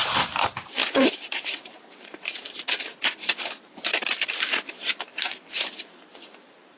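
Scissors cutting through a sheet of printed paper, slicing it into strips: a run of short snips with paper rustling between them, stopping shortly before the end.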